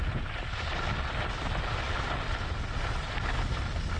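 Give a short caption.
Wind buffeting the microphone and skis hissing and scraping over a groomed snow piste during a continuous downhill run, steady throughout.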